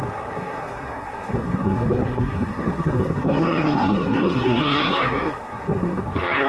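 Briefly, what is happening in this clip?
Red deer stag roaring.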